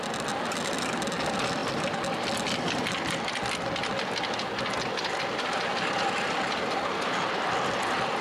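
Miniature ride-on train rolling along ground-level track: a steady rumble of wheels on rail, with a run of quick clicks about one and a half to three and a half seconds in.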